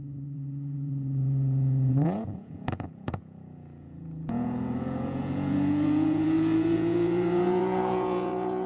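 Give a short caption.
Nissan 370Z's VQ37 V6 through a loud aftermarket exhaust, revving hard in several full-throttle pulls that rise steeply in pitch. Between the pulls, when the throttle is lifted, comes a rapid string of sharp exhaust pops and crackles.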